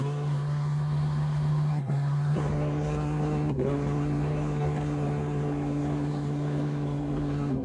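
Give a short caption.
Dodge Dakota V8 held at steady high revs in a burnout, the rear tyres spinning against the pavement.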